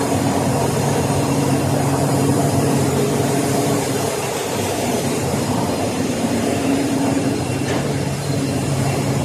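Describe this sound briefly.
Instant noodle production line machinery running: a steady mechanical hum of motors and conveyors.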